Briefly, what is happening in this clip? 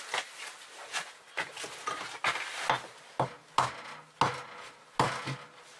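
Hatchet splitting small pieces of firewood into kindling on a wooden chopping block.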